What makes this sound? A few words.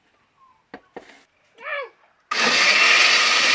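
blender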